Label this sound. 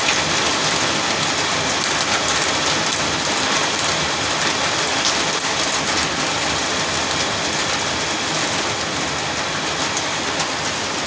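rain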